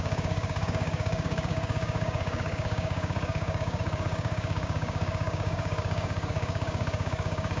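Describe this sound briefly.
Small boat's engine running steadily at an even speed.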